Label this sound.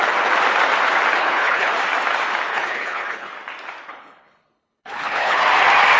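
applause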